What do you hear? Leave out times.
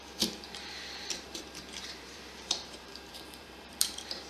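Carving knife slicing shavings from a block of butternut wood: short, sharp cutting sounds at irregular intervals, about a dozen.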